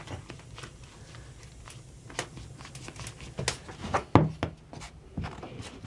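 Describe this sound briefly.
Kitchen work on wood and dishes.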